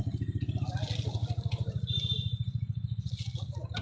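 A vehicle engine idling with a rapid, even chugging pulse that drops away at the end, with people talking faintly underneath.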